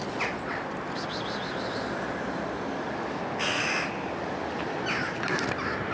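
Harsh animal calls over a steady outdoor background noise: a brief one near the start, the loudest, lasting about half a second, about three and a half seconds in, and a shorter pair with a few sharp clicks near the end.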